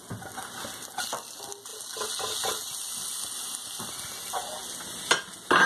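Breaded tilapia fillets sizzling in oil in a nonstick frying pan as a spatula scrapes and turns a fillet. Two sharp, loud knocks come near the end.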